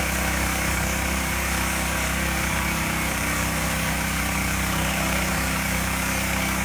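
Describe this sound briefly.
Kersten K1500 weed brush running steadily: its small petrol engine holds a constant speed while the rotating wire brush scrubs weeds and grit from the kerb edge and asphalt.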